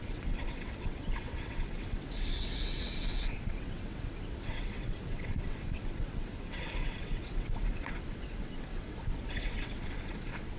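A hooked fish splashing at the surface of shallow water in several short bursts while it is played and landed, over a steady low rumble, with one sharp click about two-thirds of the way through.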